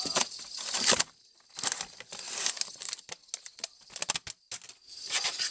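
Food packaging being handled close to the microphone: irregular crinkling, crackling and knocking of plastic packs and tubs, with a brief lull after about a second and a louder burst of rustling near the end.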